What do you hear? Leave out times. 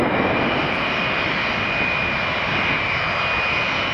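Boeing 747's four turbofan engines at high power as the jet rolls along the runway: a loud, steady roar with a high whine from the fans.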